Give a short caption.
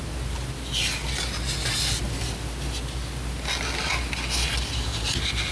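Stiff paper sample cards handled and slid over one another: a few short rustling scrapes.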